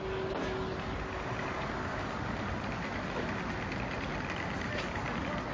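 City street traffic: a steady wash of passing and idling cars and vans, with a steady engine-like hum that fades out about one and a half seconds in. A single sharp knock about half a second in is the loudest sound.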